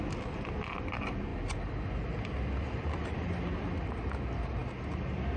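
Steady street traffic rumble, with a few short crinkles and crackles between about a half and one and a half seconds in from the foil lid of a cat food tray being peeled back.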